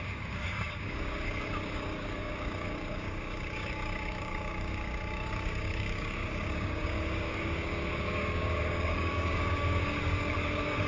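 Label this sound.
go-kart engine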